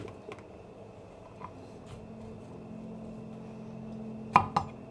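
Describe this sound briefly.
Kitchen work sounds.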